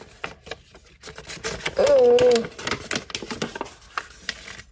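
Packing paper rustling and crinkling, with small clicks and taps, as a large sheet is handled. About two seconds in comes a short hummed voice sound, the loudest thing heard. All sound cuts off abruptly near the end.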